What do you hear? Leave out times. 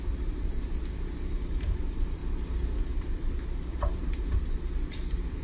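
Bacon sizzling in hot grease in an electric skillet, with scattered crackles and pops and a few light clicks as the pieces are turned, over a steady low hum.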